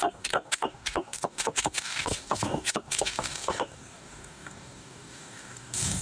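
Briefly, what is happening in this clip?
Stone roller crushing peeled garlic cloves on an ammi grinding stone: a quick, irregular run of sharp cracks and clicks as the cloves split.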